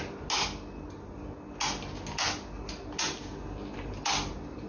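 Five sharp clicks, a second or so apart, the loudest about half a second in and near the end, as hands handle and tidy the motorcycle's headlight wiring and its connectors.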